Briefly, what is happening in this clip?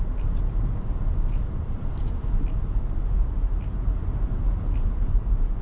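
Steady low rumble of a car driving, heard from inside the cabin: engine and tyre noise on the road.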